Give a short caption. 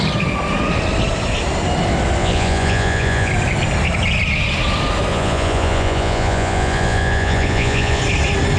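Go-kart motor whining from an onboard view.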